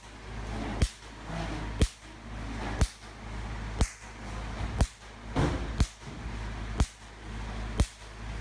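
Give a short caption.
Picosecond laser handpiece firing pulses into black paper.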